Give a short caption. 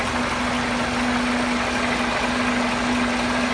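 Scania R124 heavy truck's diesel engine idling steadily.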